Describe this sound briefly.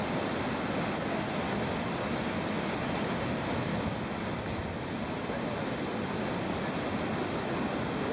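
Steady rushing of Cheonjiyeon Waterfall, water falling down a rock face into a pool, with no change in its sound.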